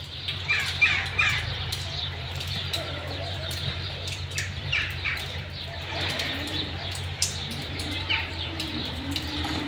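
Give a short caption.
Birds chirping.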